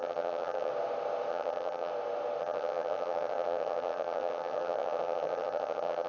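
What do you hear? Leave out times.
Steady mechanical hum with an even hiss from a running fan, unchanging throughout.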